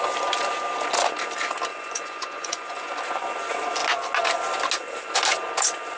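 Scattered light clicks and knocks of metal car parts being handled on a workbench: a valve cover and its bolts picked up and set down, the sharpest knock about three and a half seconds in. A faint steady hum runs underneath.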